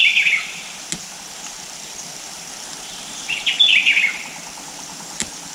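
A small songbird calling: two short bursts of quick chattering notes that fall in pitch, about three and a half seconds apart. Two sharp clicks, one after each burst.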